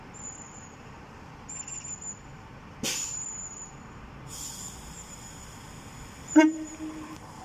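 Class 390 Pendolino electric train at the platform, a thin high whine coming and going, with a sharp click about three seconds in. Near the end comes the loudest sound, a short horn toot of about half a second, as the train starts to pull away.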